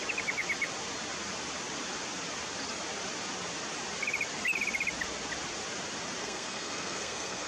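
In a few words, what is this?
bulbul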